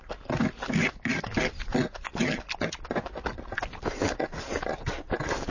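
Close-up wet slurping and mouth sounds of a person sucking up enoki mushroom strands in chili oil, in many quick, irregular slurps.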